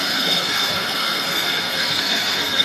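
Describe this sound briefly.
Hand-held gas torch flame hissing steadily while it heats a copper refrigerant-tube joint for brazing.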